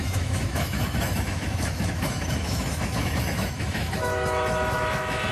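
CSX manifest freight train passing close by: a loud, steady locomotive diesel rumble with wheels clacking over the rails. About four seconds in, the locomotive's horn sounds a multi-note chord and holds it to the end.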